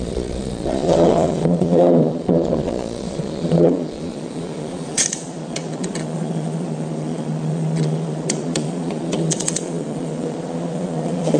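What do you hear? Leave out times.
Ratchet wrench and socket working the plugs on a Laycock overdrive unit.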